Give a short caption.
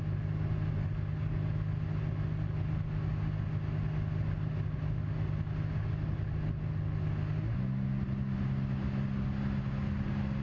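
Engine running steadily.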